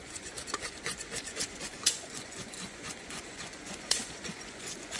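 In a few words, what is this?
clicks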